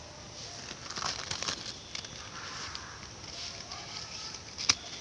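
Paper credit-card mailer envelope being handled and opened by hand: soft paper rustling with scattered light clicks, and one sharper click about four and a half seconds in.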